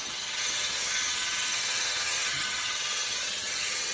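Electric hair clippers running with a faint, steady buzz while cutting hair at the back of the head.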